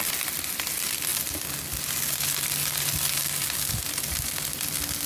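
Sliced onion, bell pepper and jalapeño sizzling in oil on a hot ceramic-coated flat-top griddle, a steady hiss full of small crackles as the vegetables go down.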